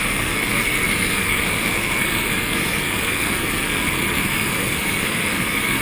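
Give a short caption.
Helicopter in steady cruise flight, heard from inside the cockpit: continuous rotor and engine noise with a steady high whine, unchanging throughout.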